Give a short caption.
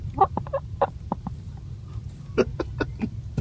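A hen clucking in short, quick notes, in two runs of several clucks.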